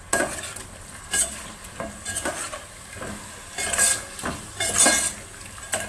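Metal spoon stirring a wet mixture of beef, chopped tomatoes and yogurt in a steel pot, scraping and clinking against the pot in irregular strokes.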